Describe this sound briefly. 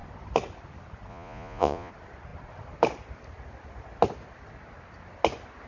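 Axe chopping into a fallen tree branch by hand.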